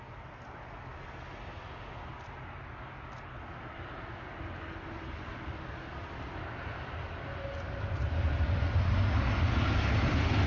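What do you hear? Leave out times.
Airbus Beluga XL's twin Rolls-Royce Trent 700 turbofans during a landing.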